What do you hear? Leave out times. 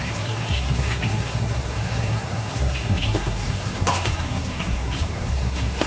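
Beaten egg frying crisp in a shallow pool of hot oil in a steel wok, with scattered crackles and pops.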